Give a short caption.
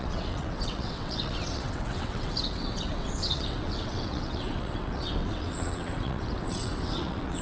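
Many short bird chirps over a dense, steady background noise, like an outdoor ambience.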